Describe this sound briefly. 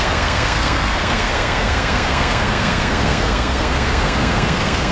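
A vehicle's tyre ploughing through floodwater on a road, throwing up a continuous rushing wake and spray. Heavy wind buffeting on the microphone adds a low rumble throughout.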